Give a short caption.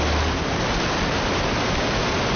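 Loud, steady static hiss spread evenly across all pitches.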